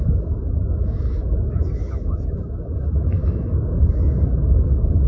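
A steady, deep rumble with no distinct pitch, heaviest in the lowest range and running without a break.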